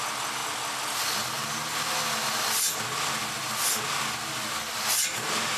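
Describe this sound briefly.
1999 Jeep Grand Cherokee WJ's 4.7-litre V8 idling on its newly fitted Bosch 12-hole fuel injectors.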